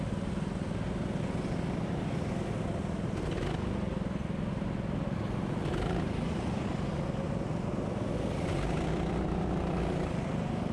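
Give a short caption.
Racing engine running hard through a lap, its pitch rising and falling as it accelerates and eases off.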